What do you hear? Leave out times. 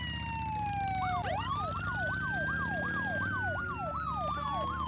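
Police vehicle sirens.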